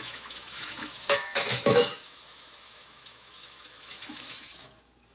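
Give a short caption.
Kitchen tap running into a stainless-steel sink as a mug and a pan are rinsed, with a few clatters of dishware.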